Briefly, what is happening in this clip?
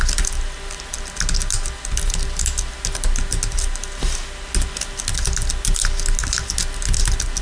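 Typing on a computer keyboard: a run of irregular keystroke clicks as a long command is entered.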